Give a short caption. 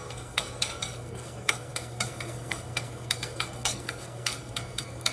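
A utensil stirring melting butter in a stainless steel sauté pan.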